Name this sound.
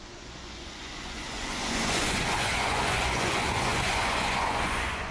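train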